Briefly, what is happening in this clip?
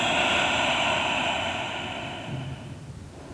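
A woman's slow, audible breathing.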